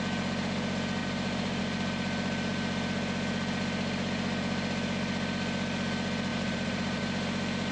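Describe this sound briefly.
Kubota BX23S tractor's three-cylinder diesel engine running steadily.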